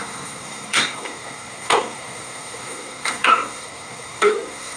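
Hand wrenches clicking against the steel injector line nuts of a diesel engine as they are fitted and worked: a handful of short, sharp metallic clicks, roughly one a second.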